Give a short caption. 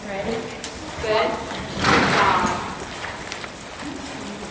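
Hoofbeats of a Tennessee Walking Horse cantering under saddle on soft arena footing.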